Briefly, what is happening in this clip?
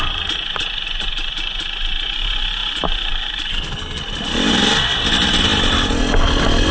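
Enduro dirt bike heard from its own rider, engine running and rising and falling with the throttle over a rough grassy trail, with clatter and sharp knocks from the bike over bumps.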